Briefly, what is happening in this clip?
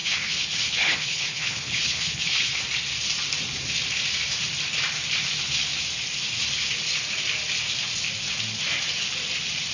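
Heavy rain with hail pouring down: a steady hiss full of sharp ticks of stones and drops striking hard surfaces.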